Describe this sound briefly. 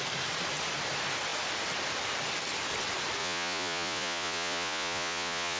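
Tsunami floodwater surging through a town street: a steady, loud rush of churning water, with a couple of sharp knocks of debris.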